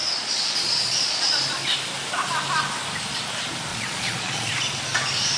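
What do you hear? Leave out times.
Countryside ambience: a steady, high insect drone.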